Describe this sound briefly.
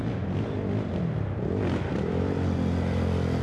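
Race ATV engines revving up and down as quads climb and accelerate along a dirt trail, the pitch rising and falling repeatedly.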